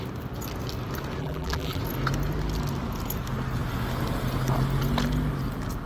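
New Flyer XDE40 hybrid diesel-electric transit bus under way: a steady drivetrain drone with a low hum that comes up about one and a half seconds in and grows slightly louder, and scattered small rattles and clicks from the body and fittings.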